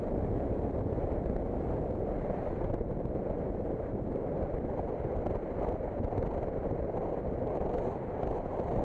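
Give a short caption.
Steady rush of wind on the microphone mixed with the running noise of a moving motor scooter, heard from the pillion seat.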